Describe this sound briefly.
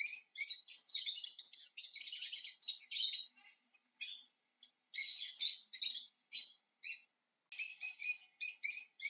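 Lovebirds chirping.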